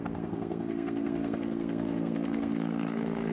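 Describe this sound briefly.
Two-bladed Bell Huey-type firefighting helicopter passing close during a water drop.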